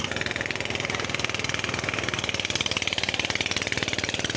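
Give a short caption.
Small engine running steadily, belt-driving a rice thresher as sheaves are fed into its drum.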